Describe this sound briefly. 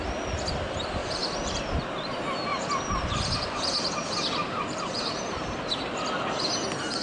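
Yellow-legged gull chicks peeping over and over in short, high, thin calls, the begging calls of chicks being fed by the parent. Steady background noise runs underneath.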